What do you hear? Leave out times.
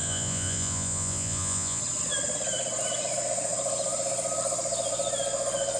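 Crickets chirring steadily at a high pitch.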